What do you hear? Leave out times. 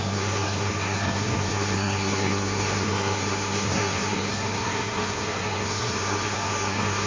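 Engine of a rail-mounted track maintenance machine running steadily at idle-like speed, a constant low hum.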